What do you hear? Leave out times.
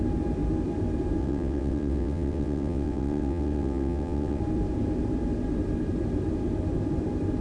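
Airbus A320 cabin noise: a steady engine and airflow rumble with a steady jet engine whine held at one pitch.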